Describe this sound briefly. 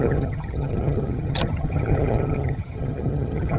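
Muffled underwater water noise from a snorkeler swimming with the camera underwater.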